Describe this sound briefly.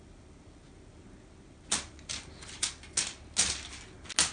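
A cat pouncing and scrambling after a feather wand toy on a quilted bedspread: irregular sharp taps and rustles of paws and claws on the fabric, coming in quick clusters.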